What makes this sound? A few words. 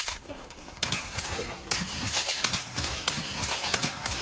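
gunshot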